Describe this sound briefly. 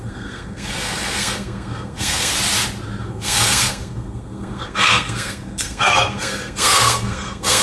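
A man breathing hard in and out through his open mouth around a mouthful of scalding-hot noodles, trying to cool them. There are three long breaths.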